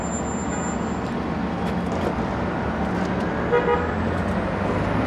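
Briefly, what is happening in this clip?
City street traffic noise.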